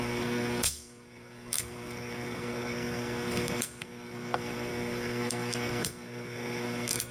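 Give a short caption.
Action of a partly disassembled FEG PA-63 pistol worked by hand: sharp metallic clicks of the hammer, sear and trigger bar at irregular intervals, several of them loud snaps, over a steady low hum.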